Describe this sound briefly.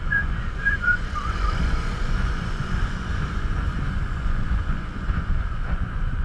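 Scooter riding along a road: the engine runs steadily under wind buffeting the camera's microphone.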